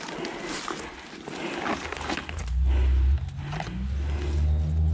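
Dry leaf litter rustling and crackling as clusters of honey mushrooms are picked by hand, with a few small snaps. A low rumble comes in about two and a half seconds in.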